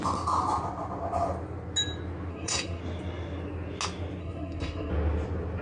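A spoon tapping and clinking against ceramic plates a few times in short sharp knocks, about two, three and four seconds in, one ringing briefly, over a steady low hum.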